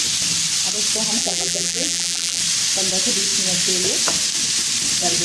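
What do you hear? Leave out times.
Marinated minced meat sizzling steadily as it fries in hot oil in a nonstick pan, stirred with a wooden spoon.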